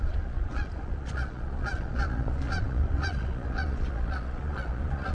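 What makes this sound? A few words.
goose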